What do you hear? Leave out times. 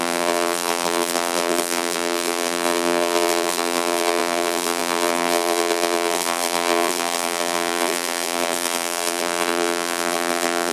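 1968 Honda RA301 Formula One car's V12 engine idling during warm-up, a steady high-pitched running note that rises and dips a little in pitch.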